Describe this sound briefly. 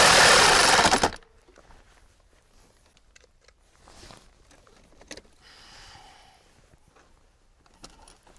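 Makita JR3050T corded reciprocating saw cutting through a thick timber beam with nails in it, pulled into the cut by a hanging 5 kg weight.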